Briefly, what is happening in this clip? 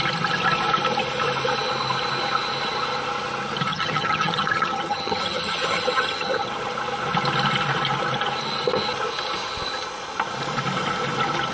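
Underwater sound of scuba divers breathing through their regulators.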